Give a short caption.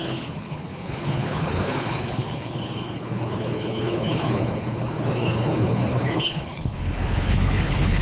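Road traffic driving slowly through a flooded street: vehicle engines running under the rushing wash of tyres pushing through standing water, with a few brief high tones.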